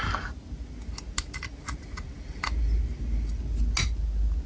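Small metal parts of a folding knife clicking as they are handled and fitted together: a few faint ticks, then two sharper clicks near the end.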